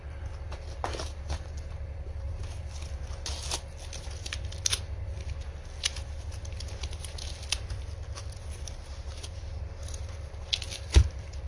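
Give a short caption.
A cat tearing at a corrugated-cardboard scratching pad with its teeth and claws: irregular sharp rips and crunches of shredding cardboard over a steady low hum.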